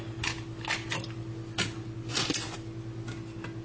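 A knife cutting pats off a paper-wrapped stick of butter into a cast iron skillet: a few light, irregular clicks and taps, over a faint steady hum.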